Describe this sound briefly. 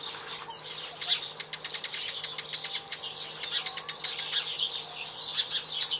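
Many small birds chirping and chattering at once in a dense, continuous twitter.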